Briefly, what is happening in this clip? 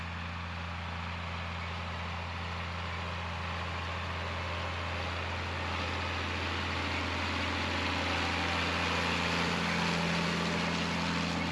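John Deere 4960 tractor's six-cylinder diesel engine running at a steady, even speed while pulling a planter.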